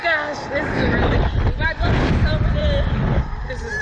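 Wind rushing over the onboard microphone of a Slingshot reverse-bungee ride in flight, a heavy steady rumble. Riders let out short cries and shrieks over it, just after the start and again near the middle.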